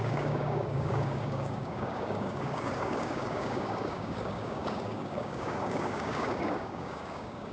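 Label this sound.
ship engine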